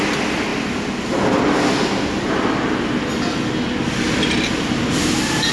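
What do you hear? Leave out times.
Steady din of running machine-shop machinery.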